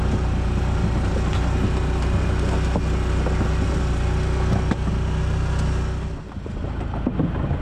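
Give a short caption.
Side-by-side utility vehicle's engine running.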